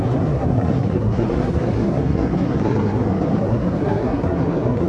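Wind buffeting the phone's microphone, a steady, loud rumble.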